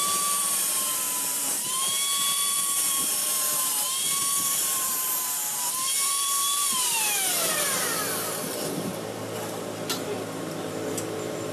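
A handheld electric power tool's motor whines at high speed, dipping briefly in pitch three times. About six and a half seconds in it is switched off and winds down with a falling whine, leaving a faint low hum.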